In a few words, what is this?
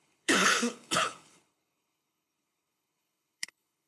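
cough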